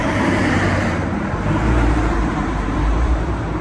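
Street traffic noise: a steady rumble of passing cars, with a deeper swell of low rumble about two seconds in.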